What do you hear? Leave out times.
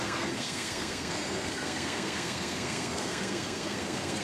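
Two freight trains rolling past side by side: loaded coal hopper cars on the near track and an intermodal train of truck trailers on flatcars beyond. Steady loud noise of steel wheels on rail, with clickety-clack and a faint high wheel squeal now and then.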